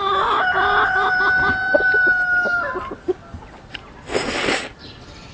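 A rooster crows, one long steady call of about three seconds. Then noodles are slurped twice, a louder slurp about four and a half seconds in and a softer one near the end.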